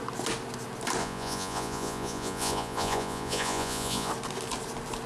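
Cardboard mouse box being handled and opened from its bottom end: a few sharp taps and clicks, the loudest about half a second in, over a steady low hum.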